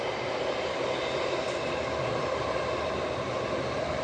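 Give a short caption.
Tokyo Metro Hanzomon Line subway car running between stations, heard from inside the car.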